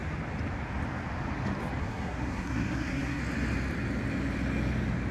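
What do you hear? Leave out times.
Steady city road traffic: cars passing on a nearby street.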